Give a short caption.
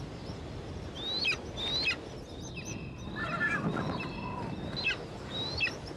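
Juvenile black (Verreaux's) eagle calling.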